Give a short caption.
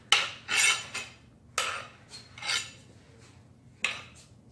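Long rods clashing in a mock stick fight: a string of sharp metallic clanks at uneven intervals, about eight in all, each ringing briefly.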